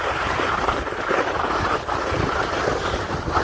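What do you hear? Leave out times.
Skis hissing and scraping over wind-packed snow on a downhill run, with wind buffeting the microphone and irregular low thumps.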